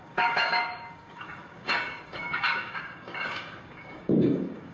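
Metal weights clanking: several sharp, ringing strikes of metal on metal, then a heavier, duller thud about four seconds in.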